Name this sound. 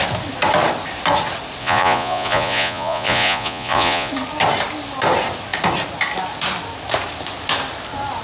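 cooking pot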